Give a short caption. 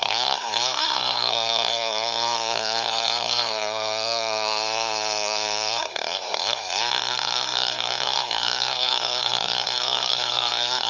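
Two-stroke chainsaw cutting through a felled albasia log, the engine held at steady high revs while the chain is in the wood.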